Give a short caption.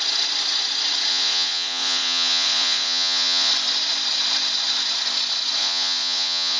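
Router motor serving as the spindle of a small CNC milling machine, running at speed with a steady high whine as its bit cuts a workpiece held in a vise.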